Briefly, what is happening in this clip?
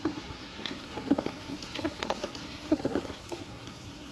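Rain pattering.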